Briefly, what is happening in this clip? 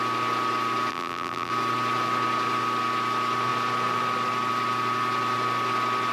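Geared-head milling machine spindle running in gear with a steady whine while center drilling.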